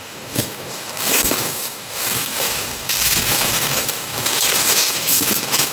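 Footsteps over loose rocks, dry leaves and twigs, irregular crunching and rustling through brush, with one sharper crack about one and a half seconds in.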